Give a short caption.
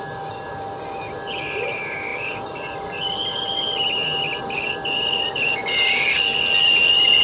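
G scale model tank cars rolling along garden-railway track, with a steady running hum.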